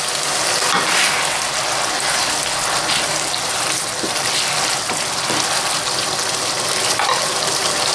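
Curry spice paste bubbling and sizzling in hot oil in a wok, stirred with a spatula, with a couple of sharp knocks. The paste is being fried until the oil separates from it.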